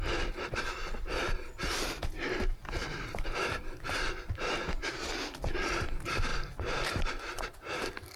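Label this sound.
footsteps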